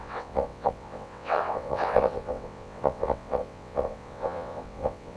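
Irregular light knocks and clicks of gear and hands against a plastic fishing kayak, with a short swish about one and a half seconds in.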